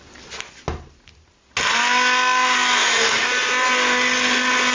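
Hand-held immersion blender switched on about one and a half seconds in, its motor running at a steady pitch as it purées cooking liquid and small onions in a saucepan. A single knock about half a second in, before it starts.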